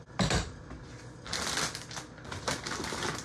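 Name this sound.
plastic bag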